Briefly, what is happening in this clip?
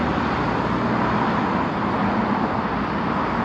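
Steady outdoor road-traffic noise.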